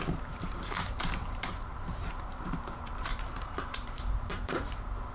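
Light, irregular clicks and taps of a small screwdriver and fingertips on the plastic and metal internal parts of an opened Nexus 7 tablet during disassembly.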